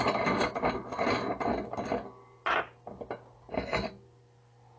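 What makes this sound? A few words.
ratchet wrench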